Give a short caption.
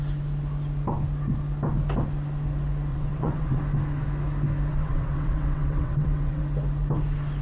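Marker pen on a whiteboard while writing: irregular light taps and short strokes as letters and dots are put down. A steady low hum runs underneath.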